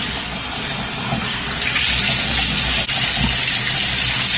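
Kitchen tap running into a stainless-steel sink: a steady splashing rush of water, a little brighter from about two seconds in.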